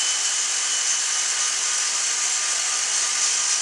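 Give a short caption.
Electric angle grinder grinding down a steel bushing sleeve seized onto a control arm rod held in a vise.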